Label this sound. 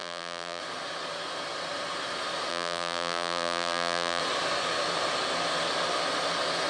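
fume extractor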